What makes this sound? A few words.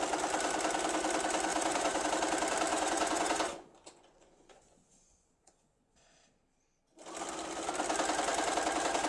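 sewing machine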